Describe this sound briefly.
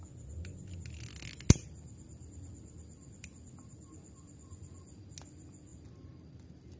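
Handheld lighter being struck several times, each strike a sharp click.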